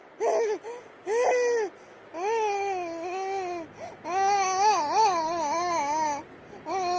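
Baby vocalizing: three short calls, then three longer, drawn-out vowel sounds with a wavering pitch, babbling rather than crying.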